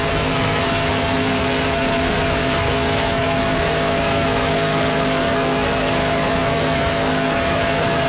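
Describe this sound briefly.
NASCAR-style stock car's V8 engine running at speed, heard from inside the cockpit as a loud, steady drone of constant pitch over a dense hiss.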